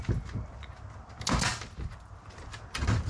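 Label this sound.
nail gun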